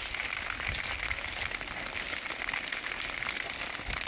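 Rain pattering on a clear plastic sheet stretched over a tent: many small irregular ticks over a steady hiss, with a few sharper clicks near the end.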